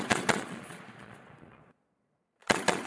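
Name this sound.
machine gun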